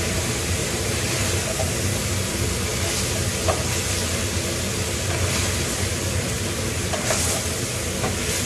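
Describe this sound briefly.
Sliced bitter melon and ground beef sizzling steadily in a frying pan, with scattered light scrapes and taps of a wooden spatula stirring them.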